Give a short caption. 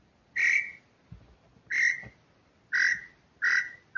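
Tataupa tinamou (lambu pé-roxo) call.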